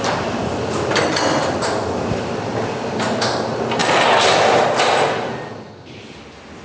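Clanks, knocks and rattles of metal brewhouse fittings being worked by hand at a copper mash pan, with a louder rushing noise for about a second near four and a half seconds in. About five and a half seconds in it drops to a faint steady noise.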